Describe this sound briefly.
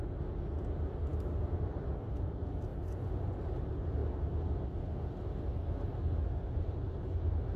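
Steady low rumble of road and engine noise inside a car's cabin while it drives along a highway.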